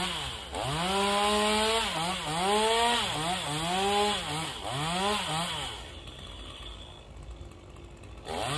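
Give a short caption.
Two-stroke chainsaw revving and cutting in two runs.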